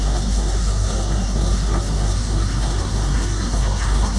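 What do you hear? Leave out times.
Coffee machine's electric water pump running steadily under test, pumping water into a cup, an even mechanical hum.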